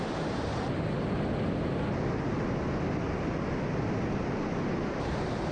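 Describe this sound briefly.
Waterfall rushing: loud, steady noise of falling water.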